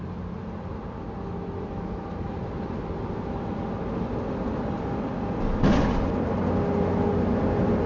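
Car driving noise heard inside the cabin, a steady engine-and-road hum that grows gradually louder, with one sharp loud bang about six seconds in.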